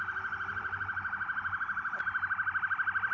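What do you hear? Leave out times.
Police sirens.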